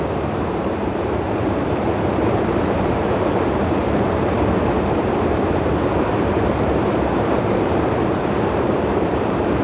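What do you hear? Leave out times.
Fast, turbulent river water rushing in a steady torrent.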